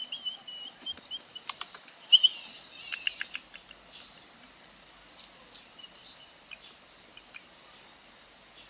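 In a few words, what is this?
machete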